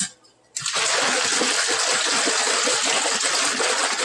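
Water and undissolved Borax powder sloshing and rattling in a sealed container shaken hard and fast, being mixed into a saturated solution. After a brief click and a short silence, the shaking starts about a second in and keeps going steadily.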